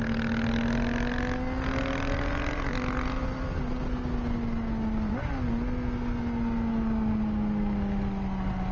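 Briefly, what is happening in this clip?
Honda CBR600RR's inline-four with a Yoshimura exhaust and removed catalytic converter, running under way at mid revs. Its pitch rises and falls slowly as the throttle is worked through the bends, over steady wind noise.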